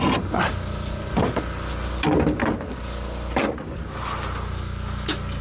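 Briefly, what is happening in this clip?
Junk being handled and tossed onto a scrap pile.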